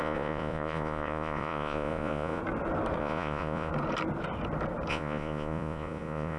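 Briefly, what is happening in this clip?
O gauge three-rail tinplate model train running, heard from on board: a steady rattle of wheels and motor gears on the track with sharp clicks here and there.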